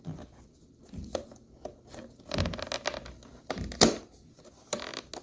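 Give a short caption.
A cardboard box being opened by hand: irregular scraping, rubbing and short tearing sounds of the paperboard flaps, with a few sharp clicks or taps.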